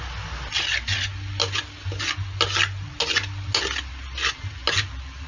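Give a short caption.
Metal ladle scraping and clinking against a steel wok as it stirs a sizzling, bubbling sugar-and-garlic sauce.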